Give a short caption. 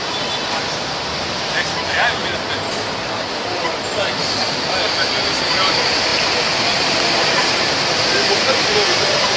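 City street ambience: a steady hiss of traffic on a wet road, with the indistinct voices of a group of people talking.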